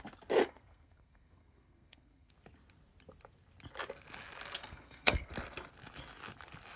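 Paper and plastic burger wrapping crinkling and rustling as it is handled, starting a little past halfway, with one sharp knock among the rustles. A short sharp sound comes about half a second in, before a quiet stretch.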